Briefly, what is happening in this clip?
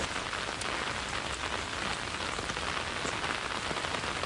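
Steady rain falling.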